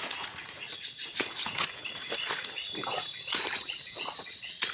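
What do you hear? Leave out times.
Night insect chorus of steady high-pitched trills at several pitches, over footsteps sloshing through swamp water and brushing through undergrowth.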